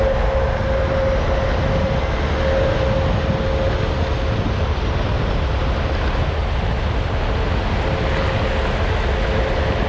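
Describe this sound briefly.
Steady engine and road noise of a vehicle driving on the road.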